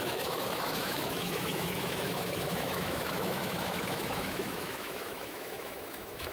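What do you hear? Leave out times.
Spring-fed stream running and trickling, a steady rush of water that gradually gets quieter.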